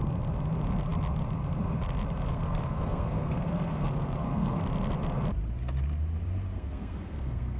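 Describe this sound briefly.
Wind rushing over the microphone of a bicycle-mounted camera, with tyre and road noise, while riding a road bike.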